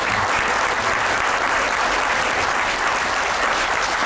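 Theatre audience applauding steadily: many hands clapping in a dense, even patter.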